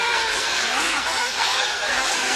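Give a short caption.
Several 1/8-scale nitro RC buggies' small two-stroke glow engines running at high pitch, revving up and down as they lap the track, their pitches overlapping.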